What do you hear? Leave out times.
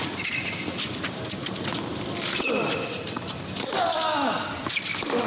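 Tennis rally on a hard court: sharp racket strikes on the ball and ball bounces.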